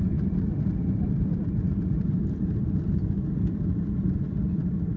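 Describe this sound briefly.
Cabin noise of an Airbus A340-600 on its take-off roll, heard from a seat over the wing: a loud, steady noise from the engines at take-off power.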